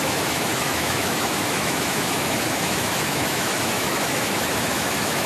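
Water pouring over an irrigation tank's overflow weir and churning in the pool below it: a steady, even rushing.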